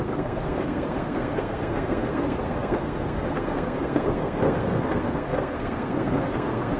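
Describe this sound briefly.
Steady heavy rain, with low thunder rumbling now and then.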